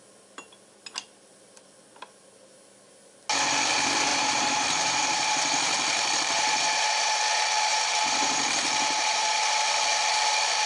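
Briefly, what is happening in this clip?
Bench mini mill running an end mill through a metal bar.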